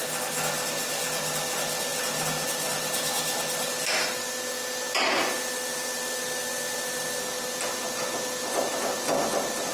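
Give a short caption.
Scattered metal knocks and clanks, about ten of them and irregularly spaced.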